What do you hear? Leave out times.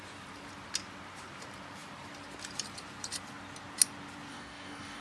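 Small metallic clicks and taps from handling the aluminium alternator housing and its rectifier plate as the new rectifier is fitted over the stud bolts. The clicks are scattered.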